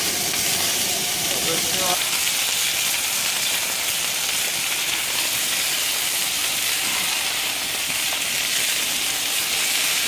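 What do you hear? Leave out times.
Adana kebabs sizzling steadily as they fry in a pan over a wood fire.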